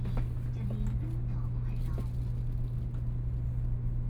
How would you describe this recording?
Taiwan High Speed Rail, Walking into the car from the platform, Messages broadcast station, Zoom H4n+ Soundman OKM II